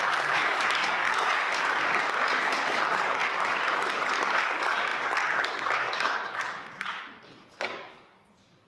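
Audience applauding, a dense steady clapping for about six seconds that then dies away, with a last few single claps near the end.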